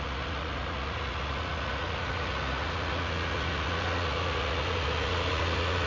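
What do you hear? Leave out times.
Caterpillar 120H motor grader's diesel engine running steadily.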